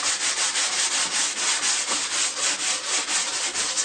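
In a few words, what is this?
wax brush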